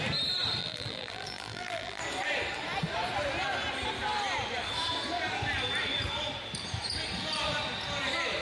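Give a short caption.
A basketball dribbled and bouncing on a hardwood court during a youth game, with sneakers moving and a steady mix of players' and spectators' voices echoing in a large gym.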